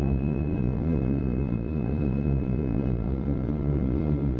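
Steady cabin noise of an Airbus A320-214 in flight after takeoff, heard inside the cabin: a deep, even rumble of its CFM56 engines and the airflow, with a few faint high steady whines above it.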